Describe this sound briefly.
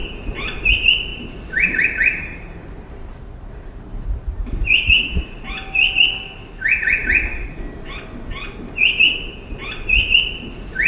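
Recorded bird chirps of a Japanese train station's stair-guide sound for vision-impaired travellers, the audible cue that marks where the stairs are.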